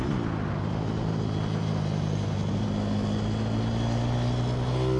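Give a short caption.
Pit bike's single-cylinder engine ridden hard around a track. Its pitch climbs through each gear and drops sharply at every shift or when rolling off for a corner, over steady wind noise.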